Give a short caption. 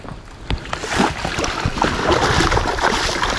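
Water splashing and sloshing as a large salmon thrashes in a landing net at the water's edge.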